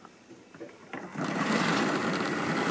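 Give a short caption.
Electric model railway train running along the track, its small motor whirring. It runs in short spells with a few sharp clicks in between.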